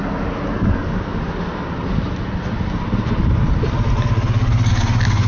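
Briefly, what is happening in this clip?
A motorcycle passes on the road.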